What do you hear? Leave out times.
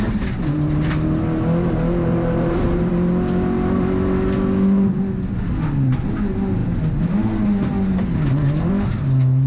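Rallycross car's engine heard from inside the cabin at racing speed. The revs climb and fall again and again through gear changes and corners, with scattered sharp clicks.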